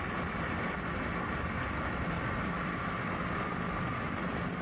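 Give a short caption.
Steady road and engine noise of a car cruising at highway speed, heard from inside the cabin: an even rush over a low, unchanging drone.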